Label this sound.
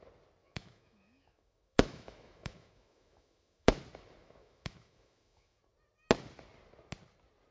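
firework cake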